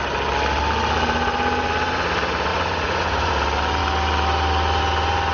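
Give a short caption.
Turbocharged inboard marine diesel engine running steadily at idle.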